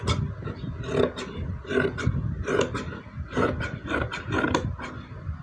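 Scissors cutting through fabric in a quick series of crunchy snips, about two a second.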